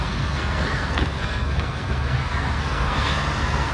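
Steady wind noise on the microphone over small waves washing onto a sandy beach.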